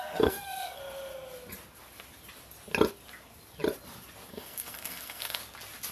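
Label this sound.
rooster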